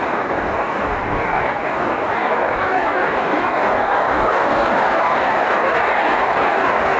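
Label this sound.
river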